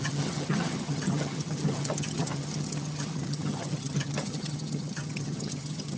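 Soft footsteps walking away, four steps a little over half a second apart, over faint scattered small clicks of room tone.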